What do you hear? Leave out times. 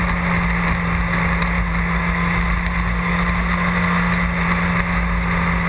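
Motorcycle engine heard from an onboard camera at road speed.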